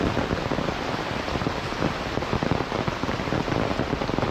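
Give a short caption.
Heavy monsoon rain pouring steadily, a dense patter of drops hitting the ground and nearby surfaces.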